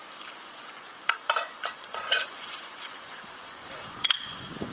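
Hands splashing in a shallow, fast-flowing stream, a few sharp splashes over the steady rush of the running water.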